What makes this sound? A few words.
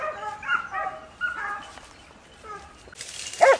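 dog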